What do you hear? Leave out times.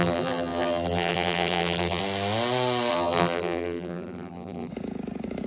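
Two-stroke chainsaw cutting into a coconut palm trunk, its engine pitch dipping and rising under load.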